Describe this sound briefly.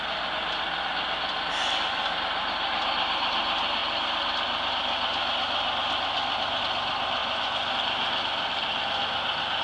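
Diesel engine of a GMC New Look transit bus, a two-stroke Detroit Diesel, running steadily as the bus drives slowly past.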